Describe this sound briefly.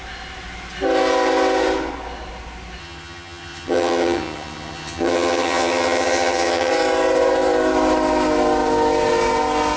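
Multi-chime air horn of the lead locomotive, a GE ES44AC (UP class C45ACCTE), sounding a series of long and short blasts for a grade crossing, the last blast held long as the locomotives reach the crossing.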